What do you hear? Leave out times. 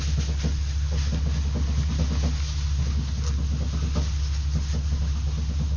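A steady low rumble, with light rustling and crunching of loose straw being tossed and trodden across a yard.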